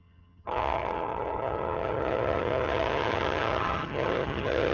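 The horn of an approaching Amtrak locomotive, sounded as it nears a grade crossing. After a low rumble, it sounds a loud, sustained chord of several notes from about half a second in, which breaks briefly about a second before the end and then resumes.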